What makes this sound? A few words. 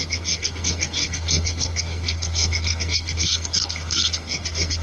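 ferro rod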